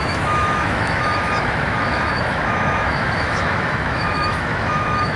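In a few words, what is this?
backup alarm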